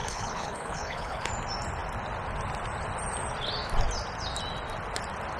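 Small birds chirping and singing in short high phrases over a steady rushing background, with one dull thump about three and a half seconds in.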